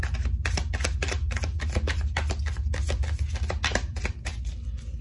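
Tarot deck being shuffled by hand: a quick, irregular run of card clicks and flicks, over a low steady hum.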